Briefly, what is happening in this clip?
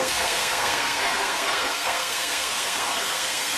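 Plasma cutter cutting steel plate.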